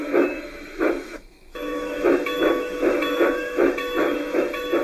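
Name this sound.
model locomotive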